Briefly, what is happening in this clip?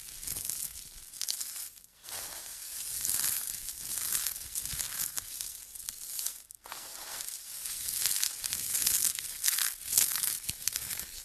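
A heap of small dry soap cubes crunching and crumbling as hands squeeze and rake through handfuls of them, in repeated uneven surges.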